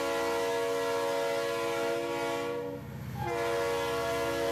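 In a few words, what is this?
train horn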